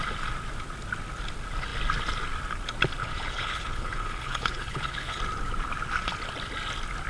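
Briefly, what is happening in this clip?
Water rushing and splashing around a racing kayak as it is paddled down a river rapid.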